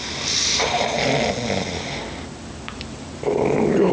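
A man's long, deep breath lasting about two seconds, followed by a brief click, then a low voiced groan beginning near the end.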